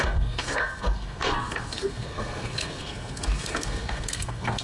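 Irregular metallic clicks and clinks, some with a short ring, from a wrench on an engine mount bolt as the bolt is fitted and turned.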